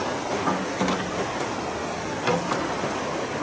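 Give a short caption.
Fast-flowing river rushing over rocks, a steady noise, with a few light knocks as green bamboo poles are handled against each other and the rock.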